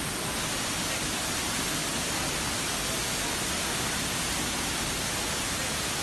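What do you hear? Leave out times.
Iguaçu Falls: a steady, unbroken rush of massive falling water, with a deep rumble underneath the hiss.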